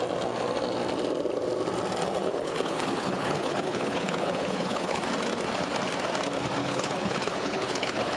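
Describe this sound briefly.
Lionel 2245 Texas Special O-gauge electric model train running on three-rail tubular track: a steady motor and gear hum with the wheels rattling over the rails.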